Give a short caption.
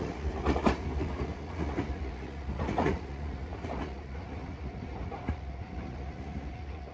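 Meitetsu 3500 series electric train pulling out of the station, its motor whine rising in pitch as it accelerates.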